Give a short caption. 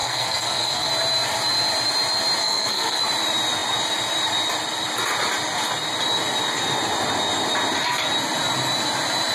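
A steady hissing drone with a thin high whistle runs on.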